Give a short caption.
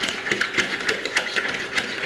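A hand whisk beating eggs in a plastic bowl.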